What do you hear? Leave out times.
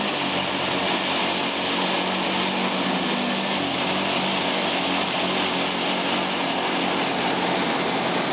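Small quad bike (ATV) engine running at speed along a paved road, its pitch stepping down and up several times with throttle and gear changes. A steady rushing noise lies under it.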